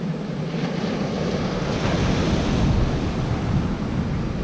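Steady wash of sea surf on the beach, with wind rumbling on the microphone.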